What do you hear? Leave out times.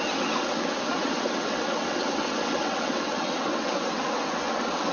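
Mountain stream water rushing and splashing over rocks in a small cascade, heard close up as a steady, full rush.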